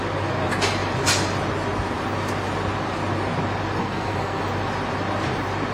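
Parked motor coach idling, a steady rumble and hum in an enclosed concrete bay, with two short sharp clicks about half a second in.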